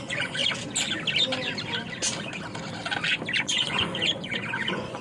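A flock of budgerigars chattering: a busy run of many short chirps and squawks overlapping one another, thinning out near the end.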